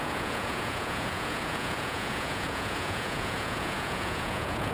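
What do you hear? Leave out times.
Loud, steady rushing wind noise on a GoPro's microphone as it rides on a Hobbyking Bixler RC model plane in flight.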